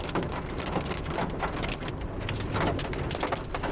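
Heavy rain pelting a car's windshield and roof, heard from inside the cabin: many sharp, irregular drop impacts over the steady low rumble of the car driving on a wet road.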